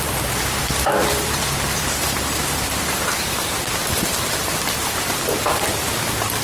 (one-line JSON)
{"title": "rain on roof and trees - rain on tin roof and trees", "description": "light summer rain, tin roof, trees.\nstafsäter recordings.\nrecorded july, 2008.", "latitude": "58.31", "longitude": "15.67", "altitude": "115", "timezone": "GMT+1"}